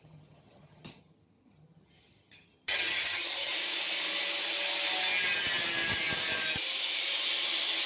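Handheld angle grinder grinding the steel bars of a welded grill frame, a loud steady grinding noise with a steady whine in it. It starts abruptly about three seconds in, after two light metal clicks.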